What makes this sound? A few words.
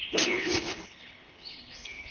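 trowel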